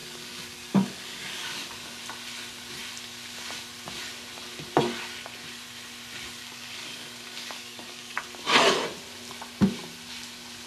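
Floured, diced chicken and onion sizzling softly in a nonstick skillet as it browns, stirred and scraped with a silicone slotted spoon. The spoon knocks against the pan three times, about four seconds apart, with a longer scrape just before the last knock.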